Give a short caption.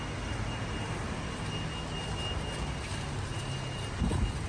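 Street traffic: a steady low hum and rumble of vehicle engines.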